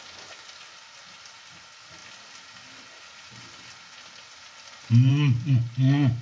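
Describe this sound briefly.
Termites and greens sizzling steadily in frying pans on a gas stove.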